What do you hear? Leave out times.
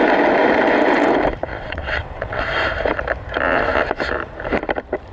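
Snow scraping and sliding against a blade edge pushed through it.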